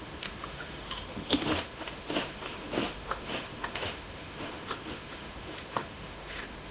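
Lay's potato chips being bitten and chewed: sharp, crisp crunches, thickest from about one to three seconds in, then thinning to scattered crackles.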